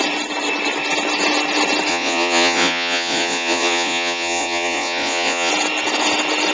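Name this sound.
hand mixer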